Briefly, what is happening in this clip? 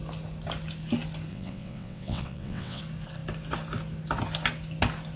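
Hands turning raw chicken drumsticks in an oily marinade in a plastic tub: faint wet squelches and scattered knocks of the pieces against the container. A steady low hum runs underneath.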